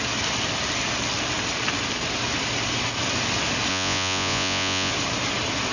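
Purslane and Chinese sausage sizzling steadily as they stir-fry in a pan, over a steady low hum.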